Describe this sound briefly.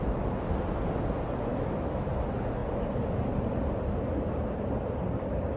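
Steady engine and propeller noise inside a small plane's cockpit during landing.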